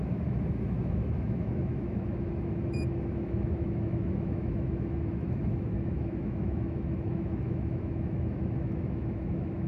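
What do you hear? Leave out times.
Car driving at motorway speed, heard from inside the cabin: steady tyre and engine noise.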